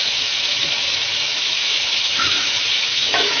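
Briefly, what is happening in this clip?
Sliced onions sizzling steadily in hot oil in an aluminium pot.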